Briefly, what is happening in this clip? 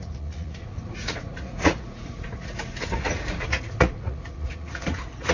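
Plastic drug boxes and their latches being handled inside an ambulance cabinet.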